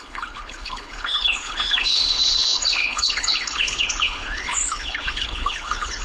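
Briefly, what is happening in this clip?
Recording of birds chirping and trilling over a faint hiss.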